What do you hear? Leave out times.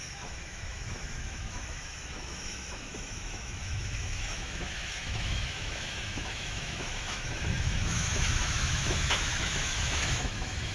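Strasburg Rail Road No. 90, a 2-10-0 steam locomotive, rolling past with its tender and a coach, with a low rumble throughout.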